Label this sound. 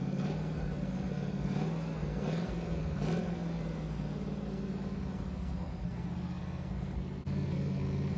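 car engine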